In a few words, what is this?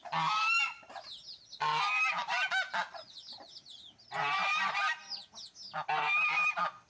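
goose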